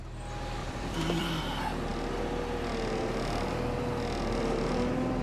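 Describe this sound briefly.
Tracked dumper's diesel engine running steadily.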